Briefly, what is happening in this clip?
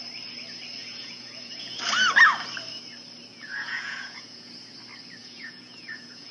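Frogs croaking and chirping over a steady, high-pitched insect drone: a night-time pond or lakeside ambience.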